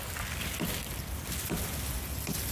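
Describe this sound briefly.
Dead wood cracking and snapping as fallen branches are broken and trampled.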